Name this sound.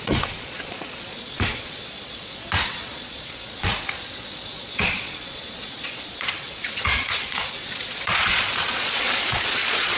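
chopping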